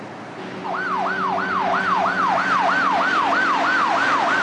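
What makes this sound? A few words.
police siren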